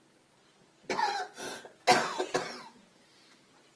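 A person coughing in two short bouts, the first about a second in and the second a second later.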